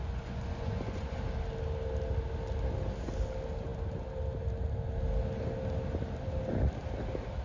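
Car driving on a wet road, heard from inside the cabin: a steady low rumble of tyres and engine with a steady hum that stops about three-quarters of the way through, and a single thump shortly after.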